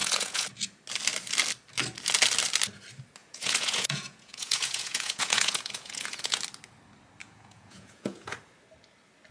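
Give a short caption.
Clear plastic treat bags crinkling and rustling in repeated bursts as small baked madeleines are slipped into them and handled.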